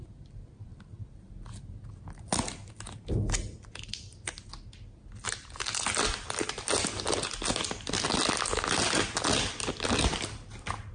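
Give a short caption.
A plastic piping bag full of fluffy slime being squeezed and handled: crinkling plastic and crackling, squishing slime. It comes in bursts.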